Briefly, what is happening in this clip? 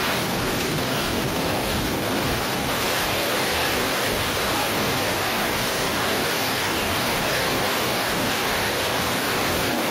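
Multiplex Space Scooter RC plane in flight, heard through its onboard camera's microphone: a loud, steady rush of wind and airflow over the mic. Faint hum from the Himax brushless outrunner motor and propeller comes and goes underneath.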